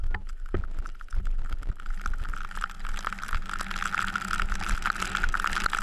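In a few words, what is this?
wind noise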